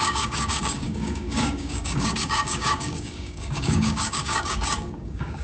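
Sandpaper rubbed quickly back and forth around a rusty blower-motor shaft, a rasping scrape at several strokes a second, cleaning the rust off the shaft; the strokes stop about four and a half seconds in.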